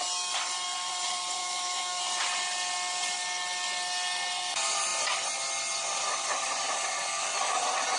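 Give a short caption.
Electric woodworking power tool running steadily on wood with a whine, and a few sharp knocks.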